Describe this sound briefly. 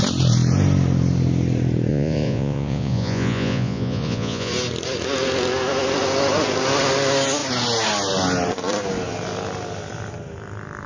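Dirt bike engines revving up and down as bikes ride past on a dirt track.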